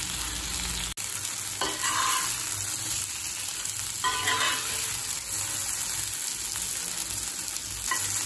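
Masala-coated raw banana slices sizzling steadily as they shallow-fry in oil in a cast-iron pan, with a metal spatula scraping and turning them three times.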